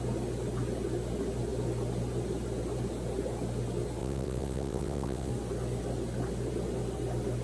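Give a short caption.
Steady low mechanical hum with a soft hiss, from aquarium equipment running.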